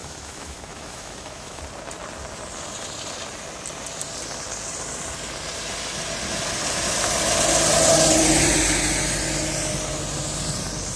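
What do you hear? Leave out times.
Motor vehicles passing on a rain-wet road, their tyres hissing on the wet surface over a low engine hum.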